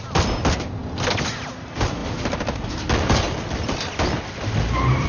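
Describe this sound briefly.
Automatic gunfire.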